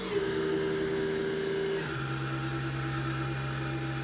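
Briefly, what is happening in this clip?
The 8000 rpm spindle of a Hardinge VMC-1000II vertical machining center running.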